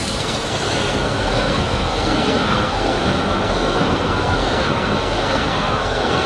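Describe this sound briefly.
LNER A4 Pacific steam locomotive with its train of coaches approaching and passing close by.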